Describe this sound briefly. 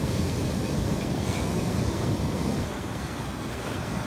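Ocean surf breaking and washing up the beach, a steady rushing noise with some wind on the microphone.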